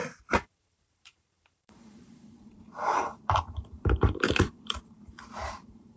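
Hard plastic clicks and scrapes as a PVC figure is handled and its foot pegged onto its black plastic display base on a tabletop: a short slide of the base and a click at the start, then a quick run of sharp taps, the loudest as the foot snaps onto the peg about three quarters of the way through.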